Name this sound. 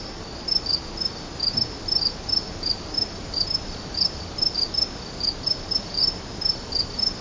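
cricket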